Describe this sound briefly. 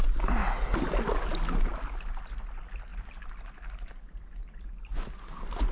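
Kayak being paddled through a cattail marsh.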